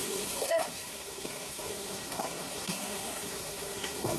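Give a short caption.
Potato cubes sizzling in hot oil in a nonstick wok, with a melamine spoon scraping and knocking against the pan as they are stirred and scooped out.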